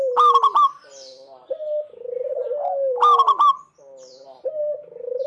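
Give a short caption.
Zebra dove (local Indonesian perkutut) calling: repeated phrases of fast, stuttering short notes alternating with lower, falling coos.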